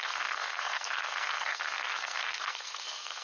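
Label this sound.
spray can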